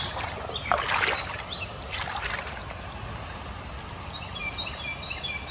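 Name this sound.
creek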